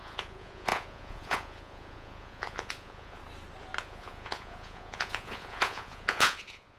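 Irregular clicks and taps of fingers prying at the plastic lid of a cardboard snack can, several in quick clusters, the loudest about six and a half seconds in.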